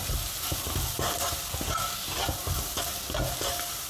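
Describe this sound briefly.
A wooden spatula stirs and scrapes sliced onions and spice powders around a nonstick kadai, in uneven scrapes and taps, over a faint sizzle of the onions frying in oil.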